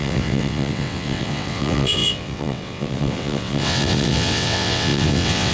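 Wind and road noise from riding a two-wheeler, with a short vehicle horn toot about two seconds in. The rushing noise grows louder about three and a half seconds in.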